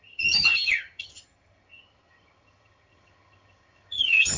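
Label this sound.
thrush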